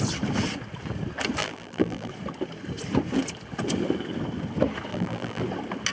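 Wind buffeting the microphone on an open boat, with scattered sharp knocks and taps as a catfish flops in a landing net on the deck and is handled.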